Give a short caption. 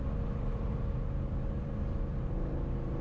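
Ford Mustang GT's Coyote 5.0 V8 with long-tube headers, X-pipe and muffler delete (straight-piped, burble tune), heard from the cabin cruising steadily.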